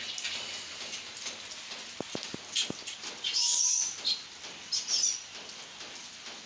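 Short animal chirps and whistles, with a few sharp clicks about two and a half seconds in and a loud high-pitched squeal-like burst about three and a half seconds in.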